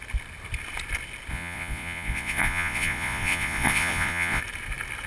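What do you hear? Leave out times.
Mountain bike rolling over rough trail, heard from a chest-mounted camera: a steady rumble and rattle with a few sharp knocks.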